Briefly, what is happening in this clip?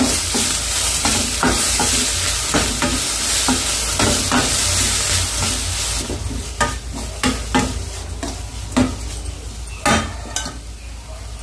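Chopped onions and green chillies frying in oil in a stainless-steel kadai, sizzling, while a steel spatula stirs and scrapes against the pan with repeated clinks. The onions are already softened.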